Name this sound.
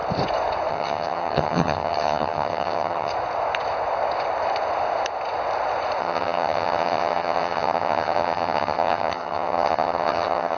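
footsteps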